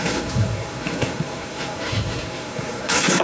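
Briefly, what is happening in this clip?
Burmese kittens scrambling over and around a hard-shell backpack, claws scratching and straps and buckles clattering against the plastic shell and the floor.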